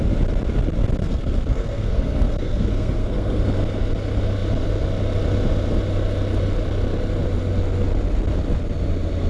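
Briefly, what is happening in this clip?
Honda NC750X's parallel-twin engine and road noise while riding at a steady speed, heard as a continuous low rumble.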